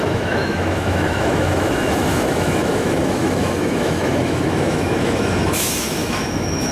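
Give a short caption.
Commuter rail train with bilevel coaches arriving and slowing along a station platform, wheels and coaches rumbling past.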